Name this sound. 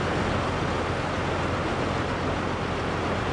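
waterfall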